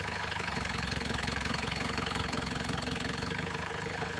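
Modified off-road jeep's engine idling steadily, a little stronger about a second in.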